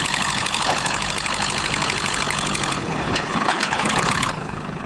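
Backhoe loader engine running as the machine drives along, with a loud, dense clattering over it. The clattering stops about four and a half seconds in, leaving the engine running more quietly.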